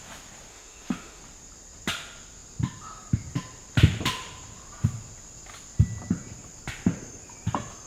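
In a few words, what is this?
insects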